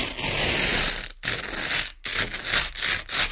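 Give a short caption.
Hook-and-loop (Velcro) strips being peeled apart by hand: a series of crackling rips, some slow and drawn out, others short and quick, with short pauses between pulls.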